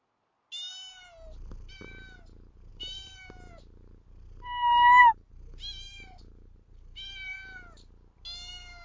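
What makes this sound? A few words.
cat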